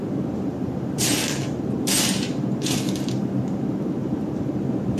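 Hands handling small plastic LEGO pieces: four short bursts of clattering and rustling, the second one the loudest, the last near the end.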